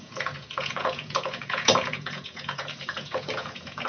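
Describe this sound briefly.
Food deep-frying in a pot of foaming hot oil: a dense, steady crackle of small pops.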